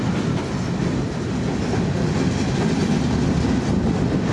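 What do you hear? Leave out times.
Empty open-top hopper cars of a long freight train rolling steadily past close by, a continuous rumbling rattle with wheels clicking irregularly over the rail joints.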